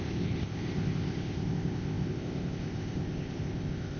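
Motorcycle engine running steadily at low revs, with a brief click about half a second in.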